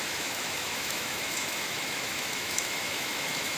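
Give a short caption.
Steady rain falling on wet pavement and foliage, an even hiss with scattered drop ticks.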